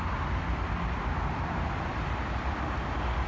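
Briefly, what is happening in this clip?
Steady outdoor background noise.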